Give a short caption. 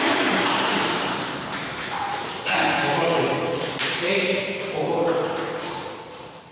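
Table tennis ball clicking off the bats and the table in rallies, with people talking over it.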